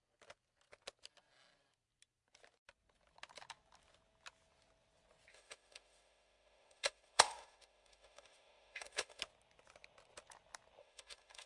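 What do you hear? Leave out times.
Vintage radio-cassette recorder controls being worked by hand.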